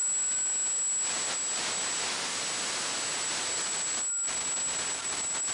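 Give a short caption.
Homemade 200-pound-thrust turbojet engine running steadily at high power: a loud roar with a high, steady turbine whine.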